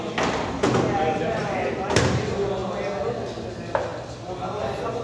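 Billiard balls knocking on a pool table: four sharp clicks, about one, one and a half, nearly two and three and a half seconds in, the third the loudest with a dull thud beneath it, over low chatter of men talking.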